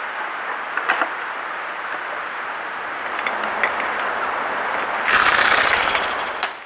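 Sharp clacks of bull moose antlers knocking together as they spar, over a steady trail-camera hiss. Near the end a grouse flushes with a whirring flutter of wingbeats lasting about a second.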